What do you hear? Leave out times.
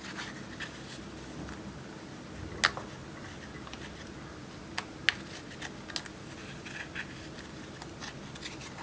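A pointed metal tool scraping and chipping pressed eyeshadow powder out of its plastic compact.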